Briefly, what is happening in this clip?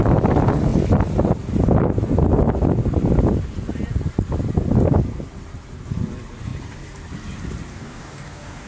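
Wind buffeting a phone microphone held at a moving car's window.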